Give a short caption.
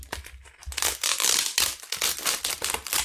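Thin plastic backlight sheets being peeled and torn off the back of a MacBook Air keyboard.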